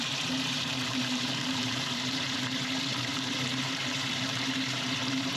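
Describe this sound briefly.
Scattered knocks and clatter of handling.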